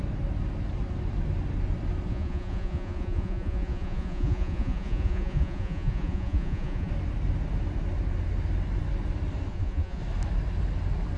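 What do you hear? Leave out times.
Steady low engine rumble of a vessel underway, with a faint constant hum over it.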